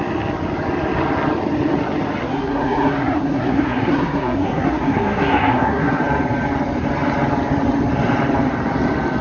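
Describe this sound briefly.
Helicopter flying overhead.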